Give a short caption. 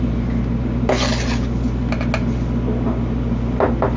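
Metal spoon clinking against a ceramic mug and a tin as drink mix is scooped in, in scattered sharp taps.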